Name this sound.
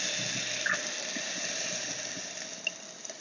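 liquid nitrogen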